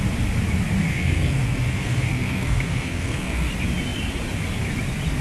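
Forest ambience: a steady low rumble and hiss, with short high whistled calls of small birds several times.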